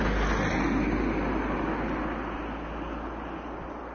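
A car passing close by and driving away: its tyre and engine noise is loudest about half a second in, then fades steadily.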